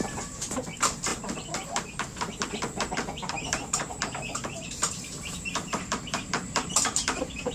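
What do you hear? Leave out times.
Chickens moving about and pecking in a coop yard.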